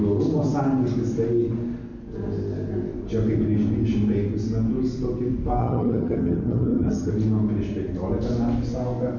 Lithuania, Dusetos, in the art gallery
A. Stauskas speaks about artist S. Sauka